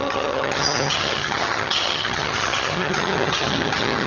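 Table tennis rally: the celluloid ball clicking off the rubber-faced paddles and bouncing on the table, a sharp tick about once a second.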